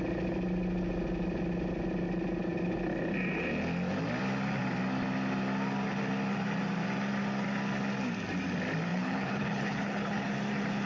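Polaris RZR side-by-side engine heard from inside the cab, running at a steady pitch, then rising about three seconds in as the car pulls away from the stage start. The revs hold level while speed builds, dip briefly about eight seconds in, and climb again.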